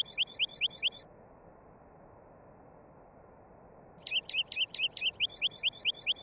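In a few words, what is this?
bird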